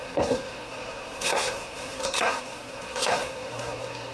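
Chef's knife dicing red potatoes on a wooden cutting board: four knocks of the blade on the board, about a second apart.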